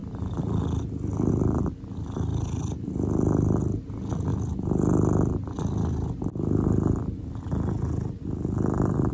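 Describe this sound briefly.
Domestic cat purring steadily, the purr swelling and easing in an even rhythm with each breath in and out.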